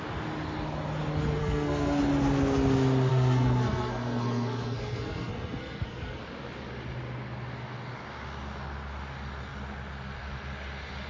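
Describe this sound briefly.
Saab 340 twin turboprop taxiing past, its engines and propellers humming.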